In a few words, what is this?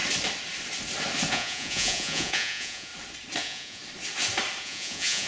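forearm strikes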